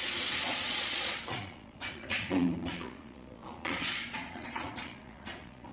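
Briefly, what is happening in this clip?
Automatic diamond saw blade laser welding machine cycling.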